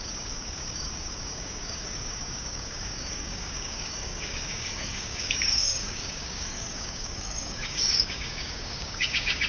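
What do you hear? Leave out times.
Evening forest ambience.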